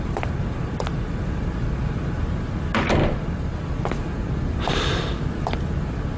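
Footsteps on a hard floor, then a wooden door shutting with a thud a little under three seconds in, followed by a few more footsteps.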